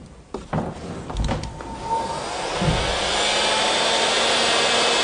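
A few knocks and clicks, then an electric heat gun is switched on about two seconds in, comes up to speed and runs with a steady blowing hiss. It is shrinking a solder-seal heat-shrink butt connector and melting its low-temperature solder.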